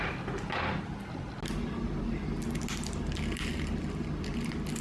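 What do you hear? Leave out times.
Small plastic bags of dry water-gel beads being handled.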